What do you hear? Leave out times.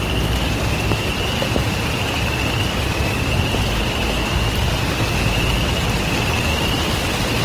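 Steady rain falling, with frogs calling throughout.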